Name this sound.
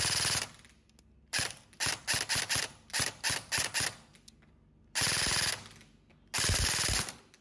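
airsoft rifle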